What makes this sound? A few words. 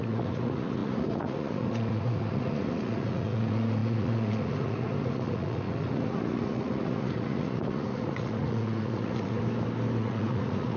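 engine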